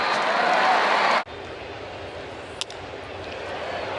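Ballpark crowd noise from a broadcast, cut off abruptly about one and a half seconds in and replaced by a quieter stadium background. Near the three-second mark comes a single sharp crack of a bat hitting a pitched ball.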